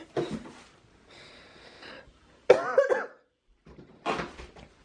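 Cardboard stroller box being handled, with scattered rustles and scrapes of its flaps and packing. A little past halfway comes one short, loud sound from a person's voice, the loudest thing here.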